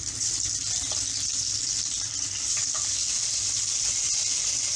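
Stuffed capsicums (bell peppers) going into hot oil in a kadhai and sizzling, a steady hiss that grows stronger about half a second in. A few light knocks come as the peppers are set down in the pan.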